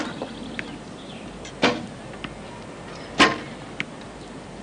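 Three sharp snaps of recurve bows loosing arrows on an archery range, about a second and a half apart, with fainter clicks in between.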